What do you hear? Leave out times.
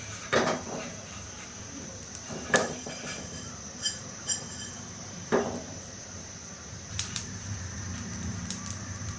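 Small nonstick frying pan being shaken on a gas burner to dry-roast cumin seeds.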